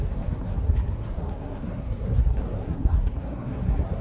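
Wind buffeting the camcorder microphone in an uneven low rumble, with faint voices in the background.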